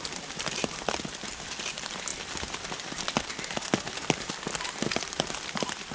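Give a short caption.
Steady rain, with many close raindrops ticking irregularly over a constant hiss.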